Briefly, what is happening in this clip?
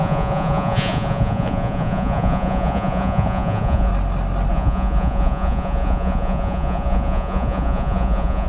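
Volvo B9TL double-decker bus's six-cylinder diesel engine and drivetrain running as the bus drives, heard from the upper deck.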